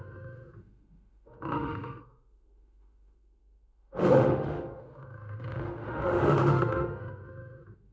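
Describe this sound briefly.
Male lion roaring.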